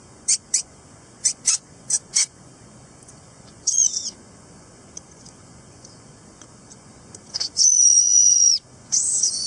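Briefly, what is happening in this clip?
High-pitched squeaks made by a person to lure a fox closer.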